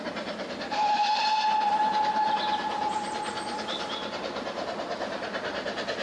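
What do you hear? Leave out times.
GWR Manor class steam locomotive approaching with a train, its exhaust and wheel noise steadily growing louder, sounding two whistle blasts.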